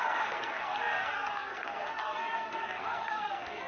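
Several people talking and calling out at once, with no single clear voice: players and spectators around an outdoor football pitch. A steady, indistinct babble of voices.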